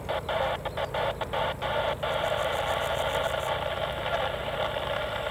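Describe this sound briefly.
De Havilland Chipmunk's engine droning steadily in flight, heard as a low hum.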